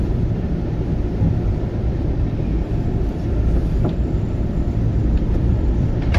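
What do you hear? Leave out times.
Steady low rumble inside a 209-series electric train car standing still, with no traction-motor whine, the hum of its on-board equipment while it waits to depart.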